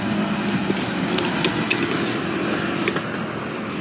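Car idling, heard from inside the cabin as a steady low hum, with a few light clicks partway through.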